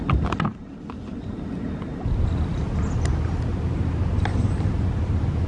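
A single sharp knock about half a second in, preceded by a softer one, then a steady low outdoor rumble with a few faint clicks.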